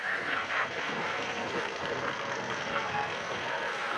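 Steady din of a stadium crowd during a cycling race, with voices in it.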